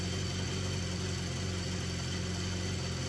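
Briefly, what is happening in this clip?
BMW S1000R's inline-four engine idling steadily, running on a newly fitted manual cam chain tensioner that is being adjusted to cut the cam chain rattle.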